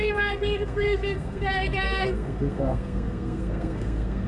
Ribena Girl - The Cross, Worcester, UK
A girl advertises a soft drink in the busy pedestrian area of the city.